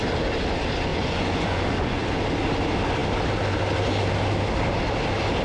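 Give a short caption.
A train running steadily: a continuous rumble of wheels on track with a low hum underneath.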